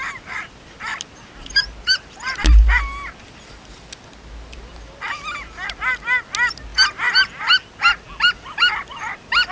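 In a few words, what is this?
dog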